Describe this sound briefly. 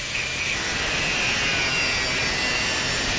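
Angle grinder with an abrasive cut-off disc cutting through a steel saw blade: a loud, continuous grinding with a high whine. Several times the load eases briefly and the whine glides back up in pitch.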